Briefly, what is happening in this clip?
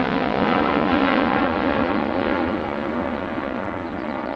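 Airbus A350-900's twin Rolls-Royce Trent XWB turbofans at takeoff thrust as the airliner climbs out overhead and away.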